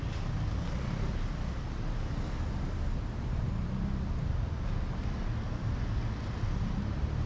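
Steady low rumble of road traffic on a busy city street.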